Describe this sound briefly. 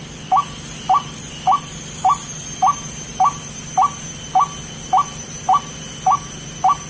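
White-breasted waterhen call played back as a trapping lure through a Bluetooth speaker.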